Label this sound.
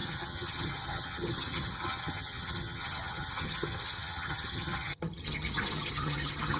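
knife, tap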